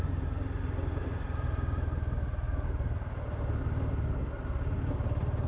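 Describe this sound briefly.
Bajaj Dominar 400's single-cylinder engine running under way, its pitch rising and falling with the throttle.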